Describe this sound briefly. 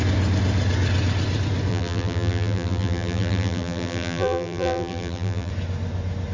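Union Pacific diesel locomotive passing close by.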